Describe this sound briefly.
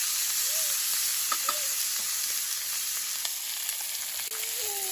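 Sliced onions sizzling steadily in hot oil in a wide pan, stirred now and then with a spatula.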